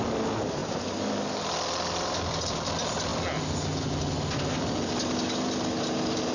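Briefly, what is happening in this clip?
Supercharged 425-cubic-inch engine of an off-road sand car revving hard under load. Its pitch climbs and falls again and again as the throttle is worked through the dunes.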